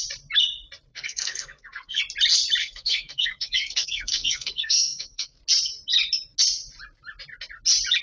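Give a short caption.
Budgerigars chirping and warbling in rapid, high-pitched chatter, with a few brief pauses.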